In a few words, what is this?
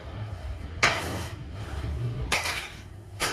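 dishes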